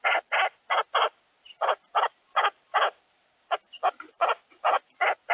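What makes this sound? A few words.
woodpecker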